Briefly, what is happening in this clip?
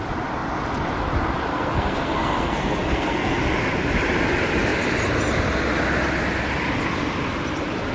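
A motor vehicle passing by.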